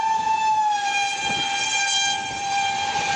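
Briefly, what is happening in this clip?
Express train passing at speed.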